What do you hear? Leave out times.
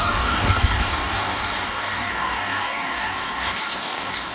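Stadler Flirt electric multiple unit running away down the line.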